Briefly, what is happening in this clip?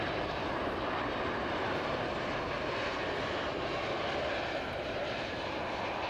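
Boeing 767-300ER airliner on final approach, its jet engines making a steady rushing noise with a faint high whine.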